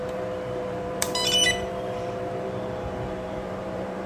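A steady hum made of several held tones. About a second in comes a sharp click, then a brief high chirping burst of about half a second.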